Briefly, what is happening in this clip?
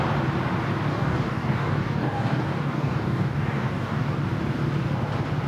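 Steady low drone of ship engines from the passing floating crane vessel and its attendant boat. It is a constant hum that neither rises nor falls, over a light wash of outdoor noise.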